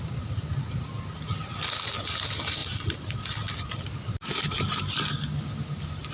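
Crackling and scraping of dry leaves and loose soil as a stick digs a wild mushroom out of the forest floor, in short rustling spells about two seconds in and again about a second after that.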